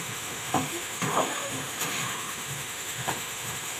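Potatoes, peas and cauliflower frying in oil in a metal kadhai with a steady sizzle. A metal spatula stirs them, scraping and knocking against the pan several times.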